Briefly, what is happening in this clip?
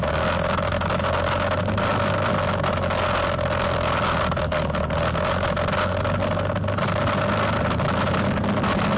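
Quad bike (ATV) engine running under way, heard from on board, loud and close.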